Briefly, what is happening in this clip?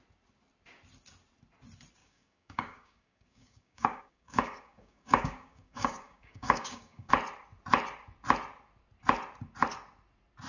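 Kitchen knife cutting broccoli on a bamboo cutting board.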